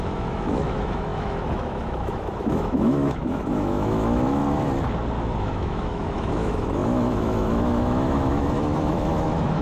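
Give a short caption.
Enduro motorcycle engine under way, revs rising and falling as the throttle is worked.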